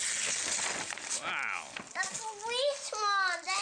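Cardboard toy box and paper rustling as its flaps are pulled open, then loud, wordless voices exclaiming in rising and falling pitch through the second half.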